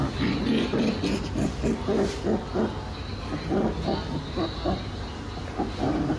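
Rottweiler puppies play-fighting, making short grunts and low growls in quick succession, about three or four a second, with a few light scuffling clicks.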